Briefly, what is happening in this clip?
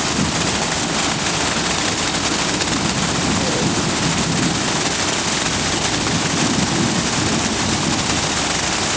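Self-loading concrete mixer running steadily as it discharges concrete down its chute, a dense, even rattling noise with no pauses.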